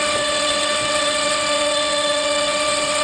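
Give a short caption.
Multiplex EZ Star model plane's electric motor and pusher propeller heard from the onboard camera.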